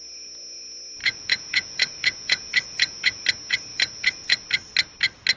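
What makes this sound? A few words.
clock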